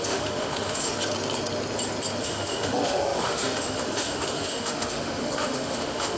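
Metal spoon clinking and scraping against a small metal pan while stirring sweet red pepper into it on a gas burner: many quick, irregular ticks.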